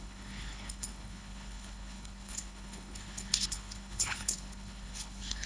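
Double-pointed knitting needles clicking and clinking lightly against each other as stitches are worked, a scatter of small sharp ticks.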